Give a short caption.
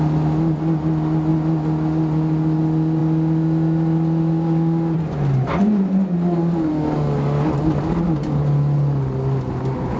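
Renault Clio II's 1.6-litre 16-valve four-cylinder engine heard from inside the cabin, accelerating away from a standstill.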